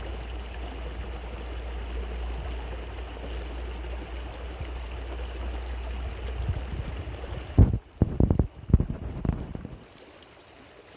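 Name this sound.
stream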